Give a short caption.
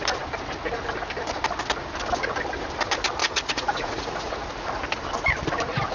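A run of sharp clicks and taps over a steady background noise.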